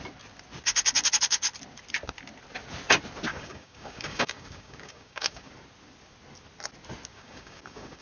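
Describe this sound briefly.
Hand tools working on a two-stroke moped engine: scattered small metal clicks and knocks.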